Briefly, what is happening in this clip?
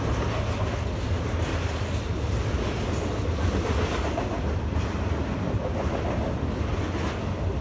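Double-stack intermodal freight train.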